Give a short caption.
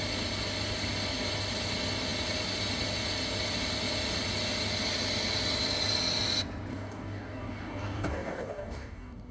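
Metal clicks and clunks as a tool is set in a lathe's quick-change toolpost.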